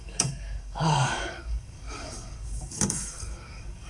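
A breathy sigh about a second in, set between two sharp little clicks from handling a picture frame, one just before it and one about two seconds later.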